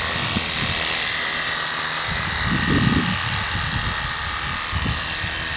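Xiaomi cordless car washer running, its small electric motor whining steadily while the strong jet of water hisses against a car's bonnet and windscreen.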